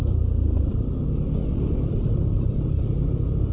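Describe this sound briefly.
Yamaha Aerox 155 scooter's single-cylinder four-stroke engine and exhaust, heard from the rider's seat, running and repeatedly opening up and easing off, its pitch rising and falling several times.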